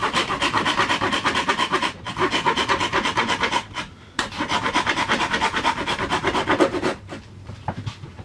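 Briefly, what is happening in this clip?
Hacksaw blade sawing through cured fibreglass cloth and resin.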